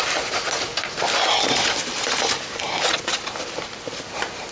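ATV plastic body panels creaking, scraping and clicking irregularly as they are pushed and worked by hand to seat a stubborn piece that won't go down.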